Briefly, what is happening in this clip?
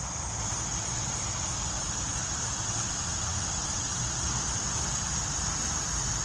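Steady outdoor insect chorus: a continuous high-pitched drone with no breaks, over a low background rumble.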